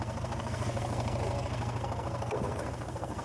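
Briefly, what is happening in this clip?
Yamaha Viking side-by-side's single-cylinder engine running as it drives over snow, a steady pulsing rumble with a few sharp clicks.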